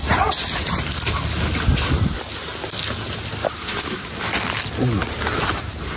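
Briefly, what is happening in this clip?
Rustling and crackling of tall grass and palmetto brush as people move through it, with faint voices and animal calls in the background.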